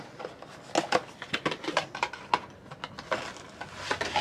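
Small white cardboard box being opened by hand: crinkling and rustling of the box and its contents, with many irregular light clicks and taps.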